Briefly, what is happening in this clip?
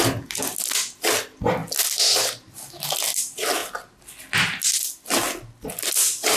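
Crunchy slime squeezed and kneaded by hand, crackling and popping as it is worked.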